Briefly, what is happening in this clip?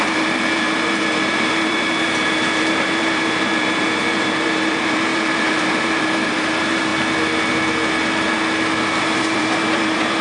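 Caterpillar 330C hydraulic excavator running steadily while its demolition shear works a concrete bridge pier, with a low hum under several high whining tones.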